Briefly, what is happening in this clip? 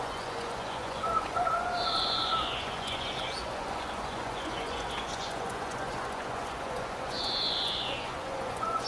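Birds singing over a steady rush of water.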